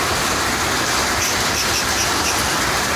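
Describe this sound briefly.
A steady, even hiss.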